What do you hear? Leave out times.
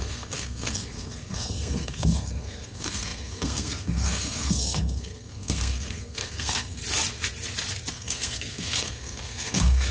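Rubber-gloved hands squishing and kneading a thick, foamy paste of Comet cleanser, Fabuloso and Ariel detergent, giving irregular wet clicks and crackles with a few sharper smacks.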